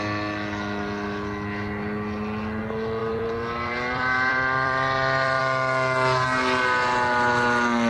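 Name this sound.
model airplane engine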